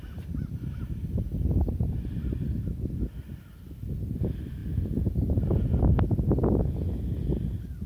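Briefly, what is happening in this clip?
Wind rumbling on the phone's microphone.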